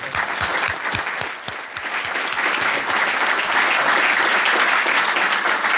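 Audience applause: a few separate, close claps at first, then many hands clapping together in a dense, steady patter that grows louder.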